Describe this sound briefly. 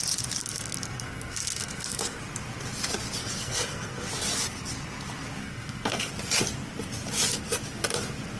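Cardboard camera packaging being opened and handled: flaps lifting, inner boxes and paper sliding, with scattered rustles, scrapes and small taps. A steady low hum runs underneath.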